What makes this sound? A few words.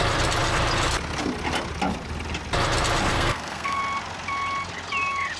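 reversing alarm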